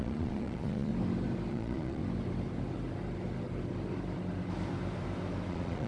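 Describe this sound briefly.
Steady low machine hum, like a motor running, made of several even low tones that hold without change.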